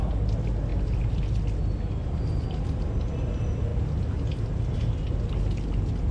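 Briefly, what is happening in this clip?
Water running from an outdoor tap over hands being rubbed and washed, splashing onto concrete, over a steady low background noise.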